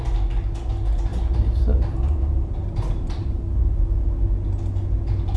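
Computer mouse clicks, a few sharp ones about three seconds in and again near the end, over a steady low hum of microphone and room background noise.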